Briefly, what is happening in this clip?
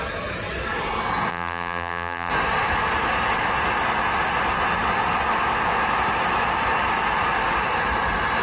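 Electric heat gun running, its fan blowing a steady rush of hot air onto a faded plastic fairing.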